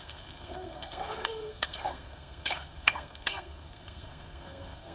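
Diced tofu frying in oil in a pan, a steady sizzle, while a metal ladle stirs it, clacking sharply against the pan four times in the middle.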